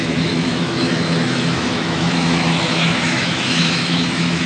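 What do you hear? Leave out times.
Airbus A330's jet engines running steadily, a low droning hum with a hiss over it and no spool-up.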